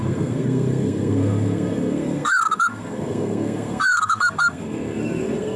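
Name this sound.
zebra dove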